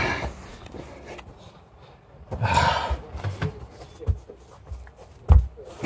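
A person breathing hard from exertion during ab exercises, with a couple of low thumps of the body moving on the floor.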